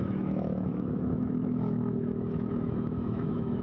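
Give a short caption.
Motorcycle riding along a road: the engine running under heavy wind rush on the microphone, its pitch shifting up and down with speed.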